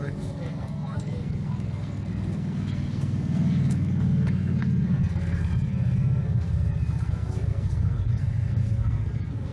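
A low rumble that grows louder from about three and a half seconds in, with faint voices in the background.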